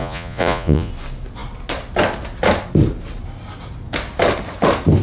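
Inmotion L9 electric scooter's suspension compressing and rebounding as a person bounces on the deck: a run of dull thunks, mostly in quick pairs.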